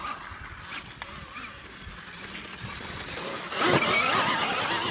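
KTM Freeride E-XC electric dirt bike riding through dry grass and brush: a high electric-motor whine over rustling and tyre noise, much louder from about four seconds in as the bike passes close.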